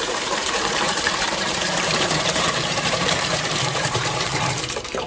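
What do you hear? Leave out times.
Water pouring in a steady stream into a metal rice-cooker pot as it fills.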